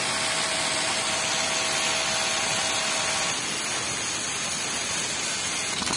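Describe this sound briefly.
Yamato flatlock industrial sewing machine running as a T-shirt bottom hem is stitched, over a steady din of hiss.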